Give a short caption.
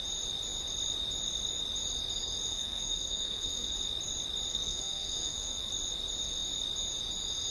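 Crickets trilling in a steady, high-pitched evening chorus: several insects at different pitches, one of them pulsing rapidly.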